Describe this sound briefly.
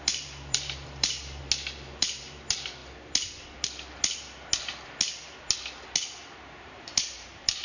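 Remington 1911 RAC CO2 BB pistol firing semi-automatic with blowback.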